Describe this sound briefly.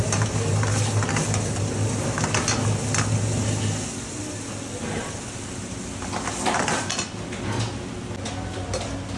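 A metal ladle stirring and scraping through a large pot of gravy on the fire, with irregular metal clanks against the pot over a steady sizzle.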